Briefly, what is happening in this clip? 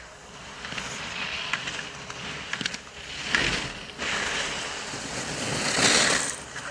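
Alpine ski edges carving turns on hard-packed snow.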